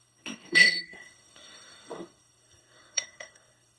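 Glassware clinking: one sharp glass clink that rings briefly about a second in, then two light clinks in quick succession near the end, as an empty drinking glass is taken from a rack of glasses and brought to the beer bottle for pouring.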